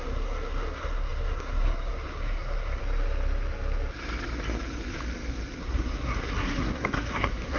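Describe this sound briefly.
Heavy wind rumble on the microphone over a running boat engine with a faint steady tone.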